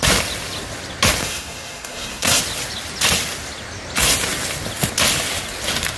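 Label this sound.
chopping tool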